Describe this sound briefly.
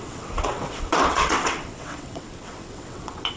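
Clatter of a homemade Rube Goldberg chain reaction: CD cases and dominoes toppling onto one another in quick succession, and a marble rolling along its ramps. Three long bursts of clatter come with scattered single clicks between them.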